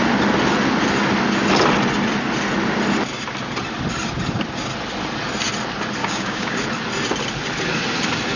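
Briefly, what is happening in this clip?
Engine and road noise heard from inside a moving vehicle, a steady loud hum.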